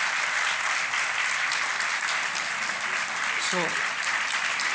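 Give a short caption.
Large indoor audience applauding steadily for a gold medal presentation.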